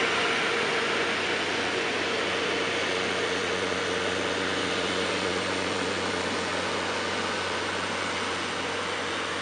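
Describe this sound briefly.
Railway maintenance-of-way machines and a hi-rail truck passing close by on the track, their diesel engines running over a rolling rumble of wheels on rail.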